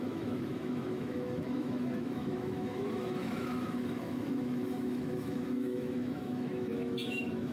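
A car driving slowly past close by, its engine running with a steady drone.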